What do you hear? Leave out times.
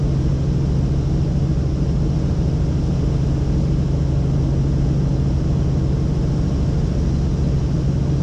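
Helicopter in flight heard from inside the cabin: a loud, steady drone of engine and rotor with a constant low hum.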